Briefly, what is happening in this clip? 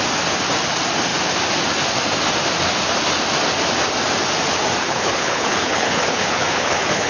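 Roaring River waterfall pouring and splashing over granite boulders: a loud, steady rushing of white water.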